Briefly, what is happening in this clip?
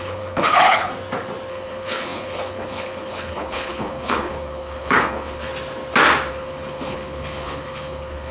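Knife slicing carrots into rounds on a cutting board, a quick run of light taps.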